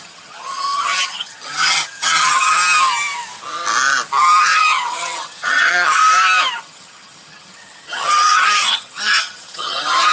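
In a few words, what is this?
swan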